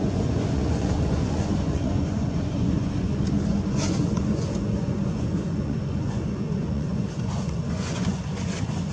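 Steady low engine drone with a constant hum, a few faint ticks about four and eight seconds in.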